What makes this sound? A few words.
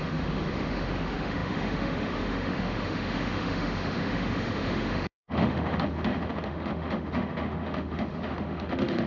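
boat engine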